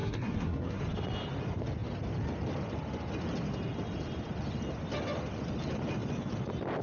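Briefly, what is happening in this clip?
Loud, steady wind rumble buffeting the microphone of a camera held outside a moving tanker lorry, over the lorry's road and engine noise.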